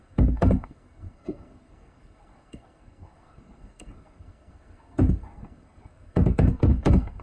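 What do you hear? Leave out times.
Computer keyboard keys and mouse clicks: scattered taps.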